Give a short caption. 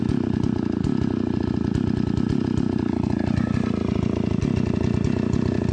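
Stihl MS 381 chainsaw's 72 cc two-stroke engine running steadily at idle, the chain not cutting.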